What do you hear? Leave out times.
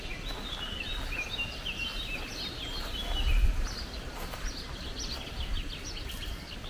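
Small birds chirping and singing, many short calls through the whole stretch, over a faint outdoor background.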